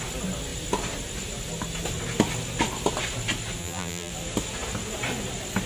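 Tennis racket striking the ball at close range with a sharp pop just after the start, followed by a string of fainter, irregular pops and taps of racket hits and ball bounces as the rally goes on across the court.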